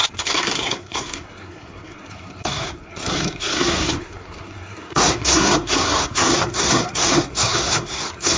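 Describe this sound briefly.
Wood lathe running with a steady hum while a turning tool cuts the spinning wooden vase blank, scraping and ticking in quick repeated strokes.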